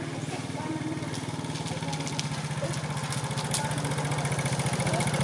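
An engine running steadily with a fast pulsing beat, growing louder.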